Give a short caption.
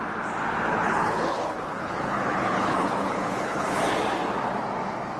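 Road noise from a moving car.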